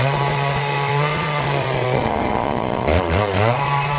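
Two-stroke gasoline chainsaw running at high revs while cutting into a wooden timber. A bit past halfway the engine note drops lower, then revs quickly rise back up to the cutting speed near the end.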